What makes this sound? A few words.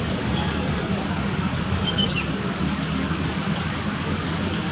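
outdoor ambience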